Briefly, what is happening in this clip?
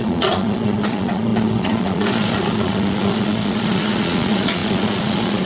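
The small air-cooled engine of a Karumo GC-K300 slope mower idling steadily, with a constant hum.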